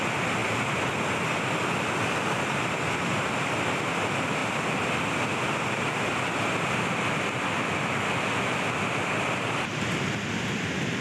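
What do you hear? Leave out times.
Loud, steady rushing of a fast-flowing river close by, an even roar of water with no let-up.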